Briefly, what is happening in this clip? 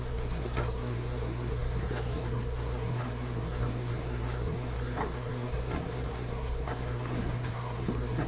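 Insects singing steadily, crickets or similar: a continuous high trill with a regular pulsing chirp just below it, over a low steady hum.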